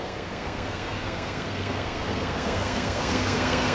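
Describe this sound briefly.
A passenger train running past on the rails.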